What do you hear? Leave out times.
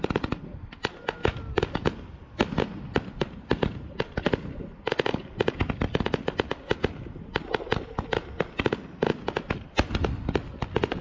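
Aerial fireworks going off in rapid succession.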